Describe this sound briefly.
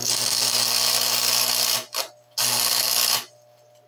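AC stick welder arc welding with 3/32 6011 rod at about 60 amps. The arc crackles.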